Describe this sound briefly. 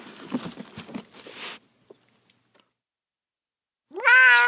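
A cat meowing over and over.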